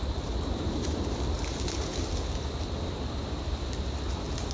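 Footsteps crunching and rustling through dry leaf litter in irregular short crackles, over a faint steady high-pitched tone.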